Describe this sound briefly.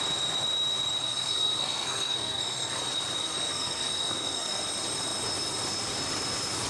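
BNSF freight train passing on a curve.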